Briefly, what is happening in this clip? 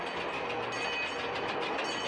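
Miniature park train running along its track, heard from aboard: a steady rumble and clatter of wheels on rail that grows a little louder.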